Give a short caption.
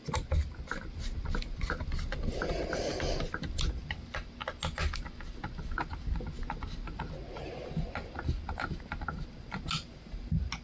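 Hand hex driver turning screws into an RC truck's plastic chassis and metal chassis brace, with irregular light clicks, ticks and small scrapes from the tool and the parts being handled.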